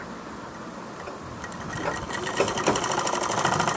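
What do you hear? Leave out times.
Straight-stitch sewing machine sewing a test seam through cloth after a thread-skipping repair.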